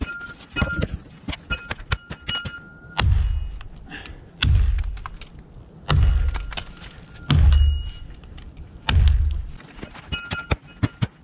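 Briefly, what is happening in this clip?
A Cold Steel Pole Axe's 1055 carbon steel hawk head chopping into a live tree trunk.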